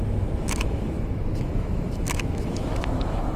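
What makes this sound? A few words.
camera shutter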